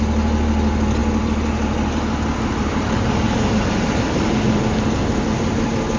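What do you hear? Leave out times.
Heavy diesel engines running steadily while a Kalmar reach stacker handles a container for loading onto the truck.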